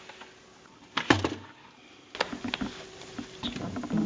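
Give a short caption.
Handling noise from audio cables and gear being set up: scattered clicks and knocks.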